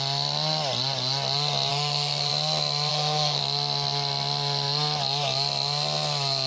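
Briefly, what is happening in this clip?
58cc two-stroke chainsaw running at high revs while cutting wood, its pitch wavering up and down as the chain takes the load.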